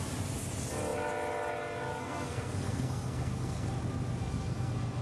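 Freight train passing close by: the trailing BNSF GE diesel-electric locomotives drone low as they go by, then the double-stack container well cars roll past on the rails. About half a second in, a chord of several steady tones sounds for under two seconds.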